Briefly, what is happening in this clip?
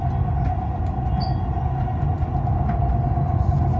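Dubai Metro train running at steady speed, heard from inside the carriage: a continuous low rumble with a constant whine above it and a few light clicks.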